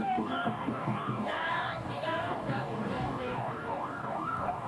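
Escort vehicle sirens in a motorcade, one on a fast yelp that sweeps up and down about three times a second. In the second half a slower wail slides down in pitch alongside it.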